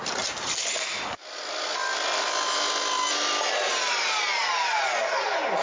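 A few knocks as the back band moulding is set on the saw, then a sliding compound miter saw cutting it. The saw's blade is left spinning down after the cut, with a falling whine.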